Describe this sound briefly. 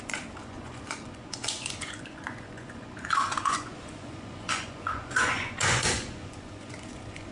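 Three raw eggs cracked and broken open by hand over a ceramic bowl: a scattering of short taps and crackles of eggshell.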